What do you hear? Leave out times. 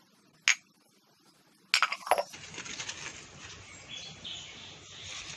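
Wet aluminium motorbike wheel hub and brake plate being scrubbed with a brush and rubbed by hand: rapid scratchy strokes with occasional squeaks.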